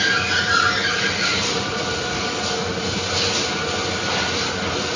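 Heavy factory machinery running with a steady hum, with a high metal-on-metal squeal in about the first second and a few faint knocks.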